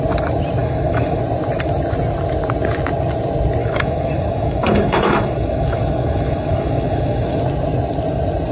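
A glass pot lid set down onto a pan of simmering seafood: a short clatter and clink about five seconds in. A camp stove burner runs steadily underneath, with a few scattered small ticks.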